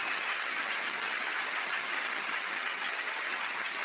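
Audience clapping steadily.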